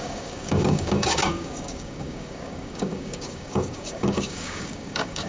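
Light clicks and taps of small hardware, a screw and nut, being handled and started by hand on a metal equipment panel, a quick cluster about a second in, then a few scattered single clicks.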